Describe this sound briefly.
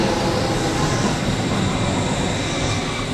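A train running on rails, with steady rumbling of wheels and track.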